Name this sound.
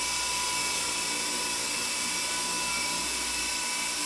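RC helicopter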